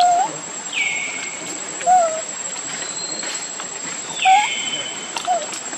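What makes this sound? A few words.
animal call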